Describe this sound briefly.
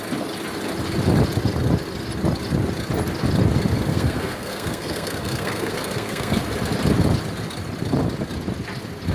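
Cassava harvester at work: steady engine and machinery noise with the rattle of roots and soil passing over its metal grates.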